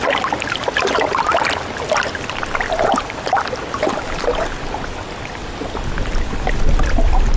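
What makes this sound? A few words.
lake waves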